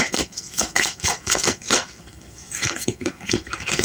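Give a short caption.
Deck of tarot or oracle cards being shuffled by hand.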